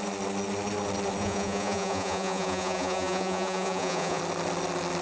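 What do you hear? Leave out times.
DJI F450 quadcopter's four brushless motors and 10x5 propellers whirring in flight, as heard from a camera on the frame. The pitch rises and falls as the motors change speed, over a steady high whine.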